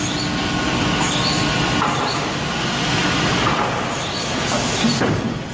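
A Cursal optimizing cross-cut saw line and its belt conveyors running with a steady mechanical rumble. About five short wooden knocks are scattered through it as cut pieces of board land and move along the belts.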